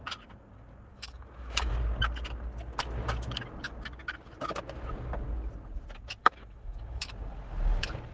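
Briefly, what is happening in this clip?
Torque wrench ratcheting and metal clinking as the new dual-mass flywheel bolts are tightened.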